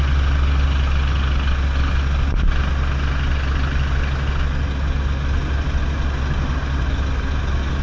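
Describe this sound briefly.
Heavy truck's diesel engine running steadily at low revs as the truck creeps forward laying asphalt.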